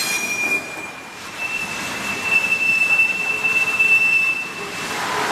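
Railroad cars rolling past with long, steady, high-pitched steel wheel squeals over the rumble of the wheels. One squeal is held from about one and a half seconds in, and a lower one starts near the end.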